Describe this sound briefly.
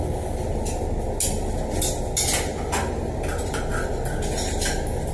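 Screwdriver clicking and scraping against a metal shower valve while its handle is being removed, in irregular sharp clinks. A steady low background noise runs underneath.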